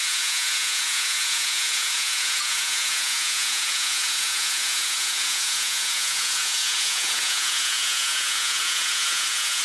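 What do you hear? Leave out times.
Tamarind-marinated scad (ikan selayang) shallow-frying in hot oil, a loud, steady sizzle.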